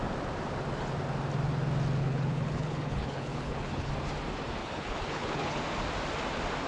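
Motorcycle engine running at a steady speed while riding, under a thick haze of wind and road noise. The engine note swells briefly about one and a half seconds in, then settles back.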